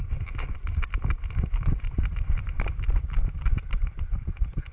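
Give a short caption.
A GoPro in a harness mount on a running miniature schnauzer's back, knocking and rattling in a rapid, uneven run with the dog's strides.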